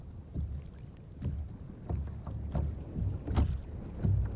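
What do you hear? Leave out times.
Wind buffeting the microphone in an uneven low rumble, with sea water slapping against the hull of a sit-on-top kayak and a few light knocks scattered through.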